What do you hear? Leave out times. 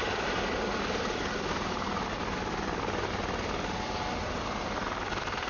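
Eurocopter EC130B4 helicopter hovering low: rotor noise with the turbine's thin, steady high whine.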